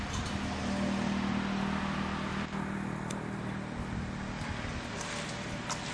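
A motor vehicle's engine humming steadily, growing louder over the first second or so and then slowly fading, with two light clicks near the end.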